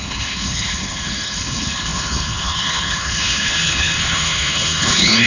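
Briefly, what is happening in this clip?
RC Maule model plane's motor buzzing in flight, growing louder, its pitch sliding.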